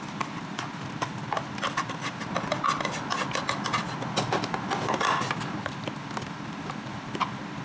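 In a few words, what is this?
food container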